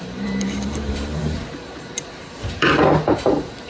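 Handling noise of small tools: two light clicks at the start, a faint low hum for a second or so, then a short burst of sharp clicks and clatter about two and a half seconds in.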